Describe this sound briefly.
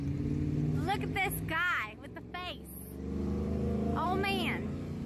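Road traffic passing.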